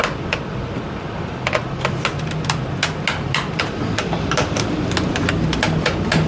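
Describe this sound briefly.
Irregular sharp clicks and taps of a screwdriver working the screws and plastic bottom access cover of a Dell Inspiron 1525 laptop as the cover is loosened.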